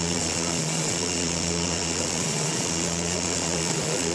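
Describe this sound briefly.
Inside a de Havilland Canada Dash 8-200 on final approach: the steady drone of its two Pratt & Whitney PW123 turboprops and propellers, a strong low hum with a deeper throb that pulses unevenly, over rushing air noise and a faint high whine.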